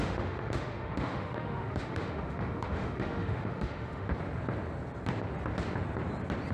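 Fireworks display: an irregular string of sharp bangs from aerial shells bursting, several a second, over a continuous dense crackle from the glittering stars.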